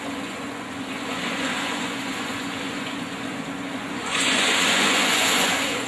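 Small waves lapping on a sandy beach, a steady wash with one wave breaking and washing up louder about four seconds in, then fading over a second or so.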